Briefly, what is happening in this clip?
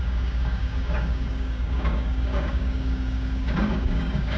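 Bulldozer and excavator diesel engines running with a steady low hum.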